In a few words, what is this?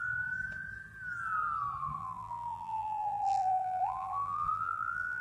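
siren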